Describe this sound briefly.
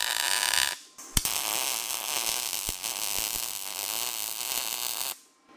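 Electric arc welding on steel pipe and angle iron: six separate bursts of buzzing arc noise that start and stop abruptly. Two short tack welds come first.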